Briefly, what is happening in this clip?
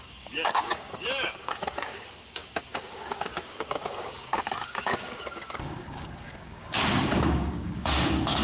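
Skateboard wheels rolling and rumbling on a mini half-pipe, with repeated clacks and thumps of the board.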